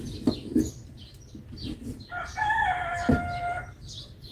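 A rooster crows once, one call of about a second and a half starting a little past two seconds in, over small birds chirping. A single sharp click sounds partway through the crow.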